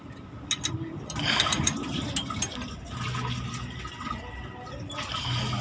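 Light metallic clicks and handling noise as a nut is spun by hand onto a bolt on a truck's steering knuckle, with a louder rustle about one and a half seconds in and a faint low hum in the background.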